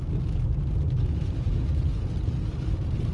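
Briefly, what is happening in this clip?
Steady low road and engine rumble inside a car driving on wet pavement, with the windshield wipers running.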